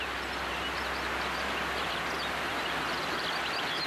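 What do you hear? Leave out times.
Steady rush of water from a geyser's overflow runoff spilling down its channel into a river.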